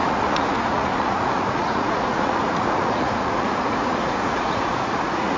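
Steady outdoor city noise of traffic and a subway line heard from an elevated platform, with a faint steady tone coming in near the end as a distant R142A train approaches.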